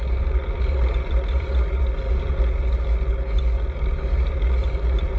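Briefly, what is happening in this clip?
Wind buffeting a handlebar-mounted GoPro's microphone on a moving road bike: a continuous, loud, low rumble that flutters unevenly.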